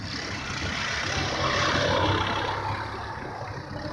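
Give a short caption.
Racing kart engines running on the circuit.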